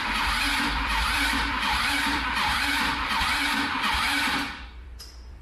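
An ATV's electric starter cranks the engine over in even pulses, about two a second, for roughly five seconds. The engine does not catch and the cranking stops suddenly. It is turning on a nearly dead battery that is hooked to a charger.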